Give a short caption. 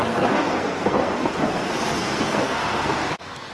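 Gusty wind buffeting the camera microphone in loud, ragged rushes.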